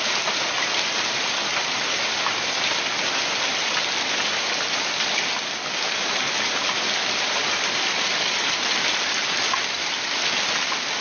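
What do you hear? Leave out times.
Hailstorm: a dense, steady clatter of hailstones pelting the deck and foliage.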